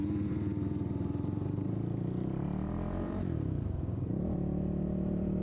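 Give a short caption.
Suzuki LTR 450 quad's single-cylinder four-stroke engine running at a steady low note.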